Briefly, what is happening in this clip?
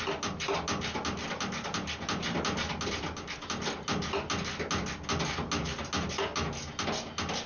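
Clicking and light metal clinks from a hand tool working a fastener inside a washing machine's sheet-metal cabinet.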